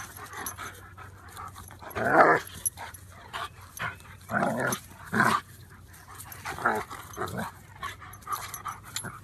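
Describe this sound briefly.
A German Shepherd and a yellow Labrador play-fighting, with a handful of short growls.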